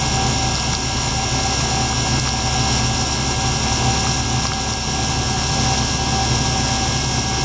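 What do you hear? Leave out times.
Laboratory ultrasonic test rig running steadily: a continuous whirring hum with several held high tones, from the circulation pump feeding the water tank and the probes vibrating under a function generator's drive.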